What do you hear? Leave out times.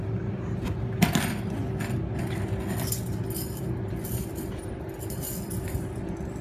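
Thin metal rings and small toys knocking and jingling on a hardwood floor as a baby handles them.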